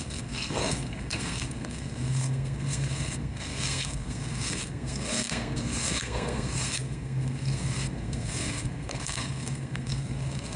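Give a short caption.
Silicone spatula scraping and pressing softened butter and sugar against the sides of a glass mixing bowl, creaming them in a long run of irregular strokes. A few louder taps stand out.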